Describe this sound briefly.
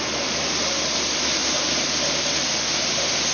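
A train running, with a steady rushing hiss over a low steady hum.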